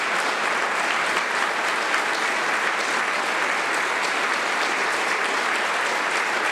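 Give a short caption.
Audience applauding, a steady, even clapping that holds its level without a break.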